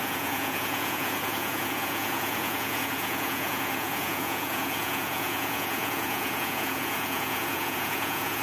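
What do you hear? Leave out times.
Band sawmill running steadily with no wood in the cut: its engine-driven blade and drive idle with a constant hum.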